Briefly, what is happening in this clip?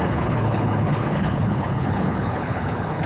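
Scania 164 L 480's V8 diesel heard from inside the cab while driving, the engine note falling and climbing again several times as the truck slows and pulls away, over steady road noise.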